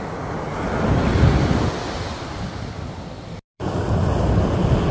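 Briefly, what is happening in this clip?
Ocean surf breaking on the beach, with wind buffeting the microphone.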